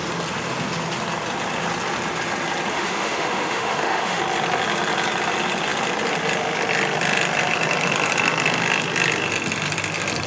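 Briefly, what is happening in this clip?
OO gauge model trains running round the track: a steady whirr of small electric motors and wheels on the rails.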